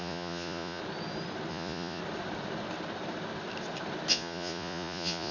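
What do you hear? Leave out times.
Scattered light clicks and taps from handling a plastic pen and cardboard medicine-box packaging, with a few sharper clicks, over a steady room hum.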